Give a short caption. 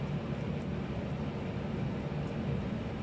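Steady low machine hum.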